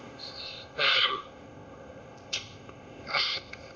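A brief hummed 'mm' from a person's voice, lasting under half a second, about a second in. A single sharp click follows about halfway through, and a short hiss of breath comes near the end over a quiet room.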